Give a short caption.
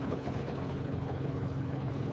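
Helicopter engine and rotor running steadily, heard from inside the cabin as a loud, even drone with a low hum.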